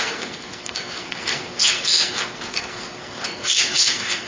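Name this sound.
hobby knife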